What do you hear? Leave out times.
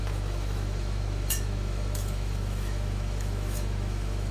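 Metal spatula scraping and rolling frozen ice cream across a stainless-steel cold plate, in short separate strokes.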